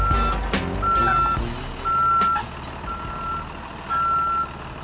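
Reverse warning beeper on a converted school bus, a steady high beep about once a second, over the low rumble of the bus's engine as it backs up.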